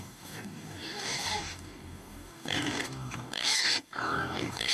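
Young pigs in a pen squealing, with loud rough, wavering squeals from about halfway through and the loudest run near the end.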